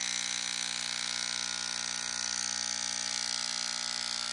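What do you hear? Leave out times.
Handheld electric vibration massager (a Hit Massage) running with a steady motor buzz, its tip pressed against the skin of the face to give fine vibration.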